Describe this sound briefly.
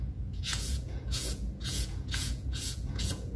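Felt-tip marker scratching across folded origami paper as a paper crane's wing is coloured in.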